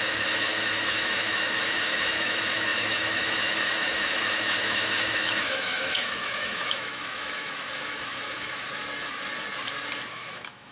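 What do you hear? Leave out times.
Small electric motor and plastic Lego gearing whirring as a Lego model steam locomotive's wheels and motion turn on a roller test bench.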